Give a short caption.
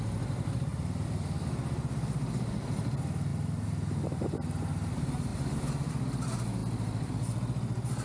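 Honda Rebel 500's parallel-twin engine running steadily as the bike rides in close traffic, a continuous low drone that rises and falls a little in pitch.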